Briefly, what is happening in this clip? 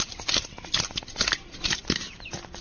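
Raw fish pieces being turned and rubbed with turmeric by hand in a stainless-steel colander.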